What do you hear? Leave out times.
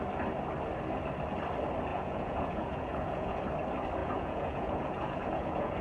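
Bathtub spout running hard into the tub while a dark garment is rinsed and wrung under the stream.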